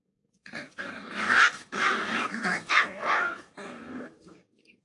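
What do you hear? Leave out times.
Six-week-old Gultair (Gull Terrier) puppies growling and yapping.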